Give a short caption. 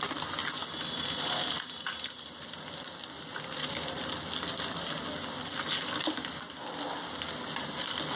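Halved boiled eggs frying in hot oil in a steel pan, sizzling steadily. Scattered clinks and scrapes come from a metal turner against the pan as the egg halves are flipped to fry the other side.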